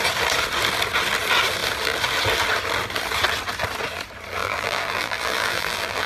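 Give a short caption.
Latex modelling balloons squeaking and rubbing against each other and against hands as they are twisted and shaped into a balloon figure.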